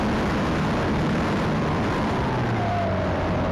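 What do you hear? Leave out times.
Air rushing over a camera mounted on a radio-controlled model plane in flight, with the steady whine of the plane's motor and propeller.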